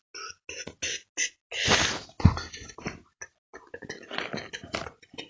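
Paper comic-book pages handled and pressed flat by hands: a rustle of the page about two seconds in and a sharp knock just after, among small breathy mouth sounds.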